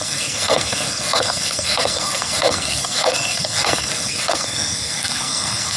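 Small handheld pressure sprayer being pumped by hand: a short, sharp sound with each stroke of its plunger, about nine strokes at roughly one every two-thirds of a second, dying away about four and a half seconds in, as the bottle is pressurised for spraying.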